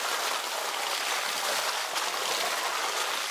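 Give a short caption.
Wet, sticky mud spraying and spattering off a Jeep's spinning tire as it churns through a mud hole: a steady hiss.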